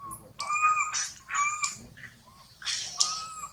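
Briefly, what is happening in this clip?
Young macaque crying.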